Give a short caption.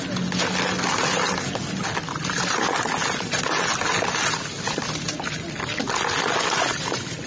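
Dry sand-cement chunks dunked and crumbled by hand in a basin of water: wet grit trickles and splashes into the water, with sloshing and irregular crackling clicks as the chunks break up.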